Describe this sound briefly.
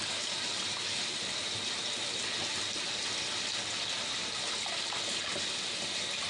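Kitchen tap running, its stream splashing into a bowl in a stainless steel sink as a raccoon washes it with its paws: a steady hiss of water, with a few sharp clicks.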